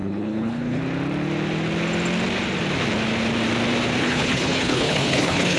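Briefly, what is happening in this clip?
Rally car engine accelerating hard from a standing start.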